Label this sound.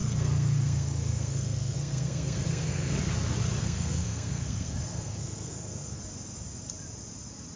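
motor vehicle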